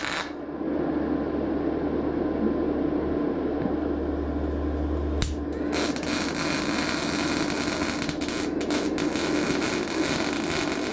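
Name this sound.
MIG welder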